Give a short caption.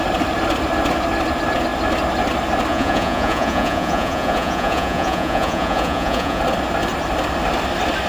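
Class 751 diesel locomotive's six-cylinder engine running steadily as the locomotive rolls past hauling a tank wagon.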